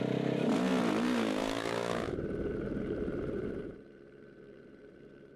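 Rally motorcycle engine revving hard, loudest from about one to two seconds in, its pitch rising and falling with the throttle. After about four seconds it drops to a much quieter, steady engine drone.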